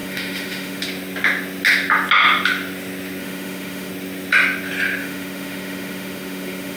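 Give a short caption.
A steady low electrical hum throughout.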